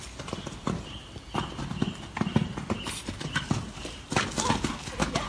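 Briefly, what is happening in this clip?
Hoofbeats of a young piebald mare cantering and jumping under a rider on wet sand.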